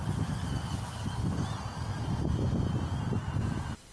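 Low, uneven outdoor rumble like wind on a microphone, with a faint steady high whine.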